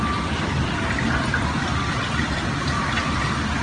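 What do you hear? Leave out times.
Steady rushing and trickling of water circulating in a terrace plunge pool.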